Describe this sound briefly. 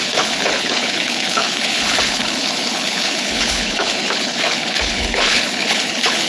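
Fried rice sizzling in a frying pan on a camp stove, with many sharp clicks and scrapes as a wooden spatula stirs and turns it.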